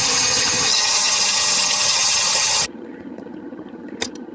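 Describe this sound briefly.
Small electric motor of a 1963 Tri-ang Davy Crockett model locomotive running on test leads with the chassis upside down, a steady high whine that shifts pitch a few times.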